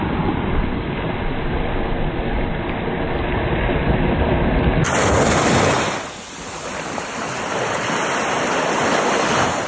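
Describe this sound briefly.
Small surf washing up on a sandy beach, the waves surging in and drawing back.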